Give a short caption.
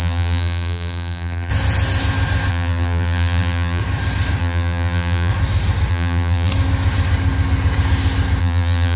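Amtrak GE P42DC diesel locomotive idling with the train stopped.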